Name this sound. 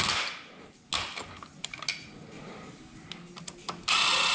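cordless drill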